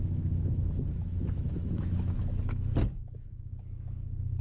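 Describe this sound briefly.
Ford Focus ST's turbocharged four-cylinder engine heard from inside the cabin while driving.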